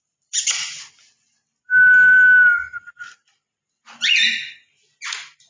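Cockatiels calling in a cage: a few short harsh chirps and one steady, held whistled note lasting about a second.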